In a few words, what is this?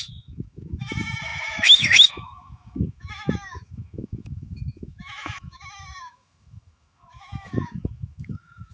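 goat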